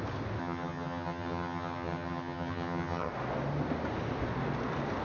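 Street traffic noise with the low hum of idling vehicle engines. A short sharp click about halfway through is the loudest moment.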